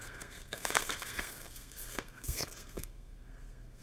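Soft rustling and crinkling of a vinyl record's poly-lined sleeve as the LP is handled, a run of small rustles and clicks that dies away about three seconds in.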